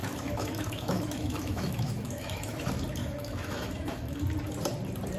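Wet squelching and slapping as a hand mixes and turns seasoned, browning-coated oxtail pieces in a stainless-steel bowl, with many small irregular clicks and squishes.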